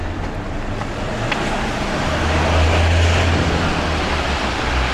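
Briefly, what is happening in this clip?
Road traffic on a wet street: steady tyre hiss and engine rumble.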